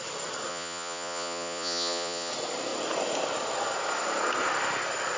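Steady outdoor background noise: an even hiss with a thin, high, steady whine held above it, and no clear animal calls.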